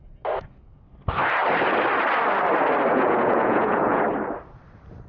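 High-power rocket motor igniting with a sudden blast and burning with a steady, loud roar for about three seconds, then cutting off at burnout. A brief sharp sound comes shortly before ignition.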